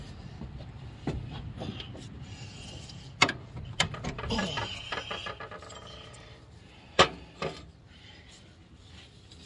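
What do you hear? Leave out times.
Hand ratchet and socket working the Jake brake housing bolts on a Caterpillar 3406 diesel engine: the ratchet clicks, and about five sharp metal clinks of the socket and tools against the engine stand out, over a steady low hum.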